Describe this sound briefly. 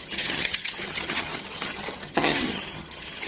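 Soft reformed gym chalk chunks crushed and crumbled by hand into loose powder: a continuous dry crunching and crackling.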